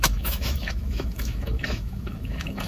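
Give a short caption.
A person biting and chewing food close to the microphone: scattered small clicks over a low steady hum.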